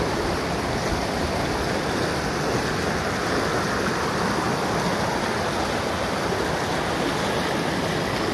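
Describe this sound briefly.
Overflowing, muddy stream rushing over and around rocks: a steady, continuous rush of water.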